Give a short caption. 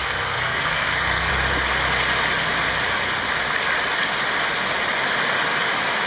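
Sea waves washing onto a sandy beach.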